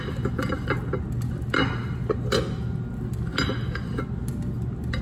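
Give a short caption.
Table knife cutting an omelette on a ceramic plate.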